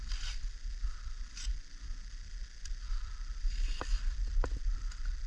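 Low rumble of wind and handling on a body-worn camera's microphone, with a few separate sharp clicks, the clearest about three and a half and four and a half seconds in and another near the end.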